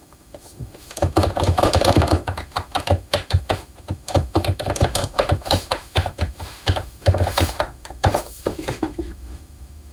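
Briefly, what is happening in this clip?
Typing on a computer keyboard: rapid key clicks in three spells separated by short pauses.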